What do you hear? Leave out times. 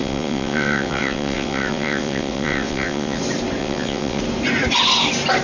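Hens clucking: a run of short, quick clucks.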